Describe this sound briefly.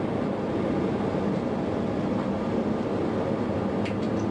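Boeing 737 jet engine noise during an engine start: a steady rush as the starter slowly turns one engine up while the other engine is already running.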